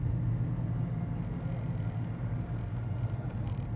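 Scooter running with a steady low drone while riding along.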